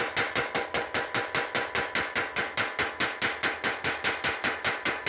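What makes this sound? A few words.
power hammer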